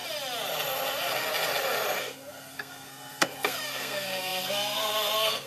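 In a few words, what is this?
power tool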